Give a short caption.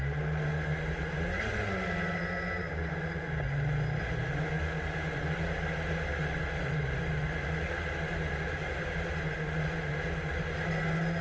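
Quadcopter drone's electric motors and propellers whirring steadily, as heard by its onboard camera in flight.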